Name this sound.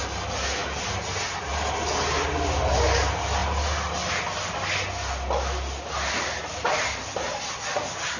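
whiteboard eraser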